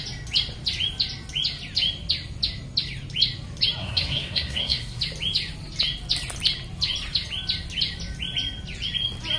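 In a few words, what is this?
songbird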